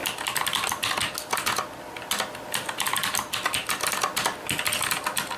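Typing on a computer keyboard: a quick, uneven run of keystrokes, with a short pause a little after one and a half seconds in.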